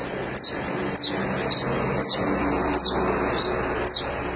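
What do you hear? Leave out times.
A caged sogon songbird calling persistently, as the bird-keeping term gacor means.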